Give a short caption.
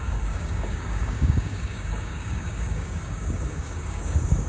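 A pickup truck drives slowly along a rough, overgrown dirt trail, with a steady low rumble from the engine and tyres.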